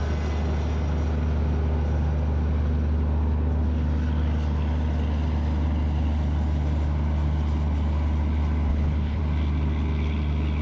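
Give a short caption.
Bangladesh Railway intercity passenger train rolling slowly past, with a steady low drone and scattered clicks of wheels over rail joints.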